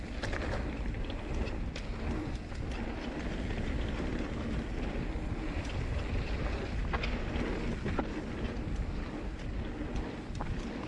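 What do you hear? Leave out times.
Wind buffeting the bike-mounted camera's microphone over tyres running on gravel and dirt trail, with scattered rattles and knocks from the mountain bike over rough ground.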